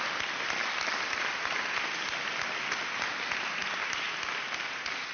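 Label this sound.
applause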